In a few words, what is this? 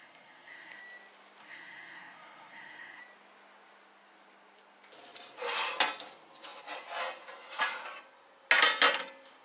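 oven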